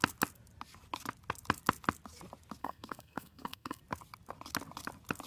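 Stir stick clicking against the sides of a plastic tub while stirring a thick homemade chalk paint: a rapid, irregular series of sharp clicks, several a second.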